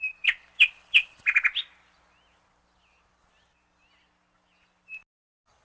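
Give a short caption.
Birds chirping.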